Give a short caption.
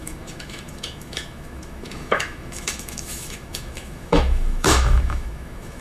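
Trading cards and clear plastic card holders handled on a tabletop: scattered clicks, taps and light knocks.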